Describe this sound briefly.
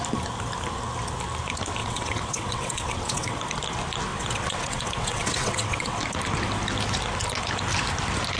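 A cat licking a paste treat from a squeeze tube: faint, quick, irregular wet clicks of the tongue and mouth.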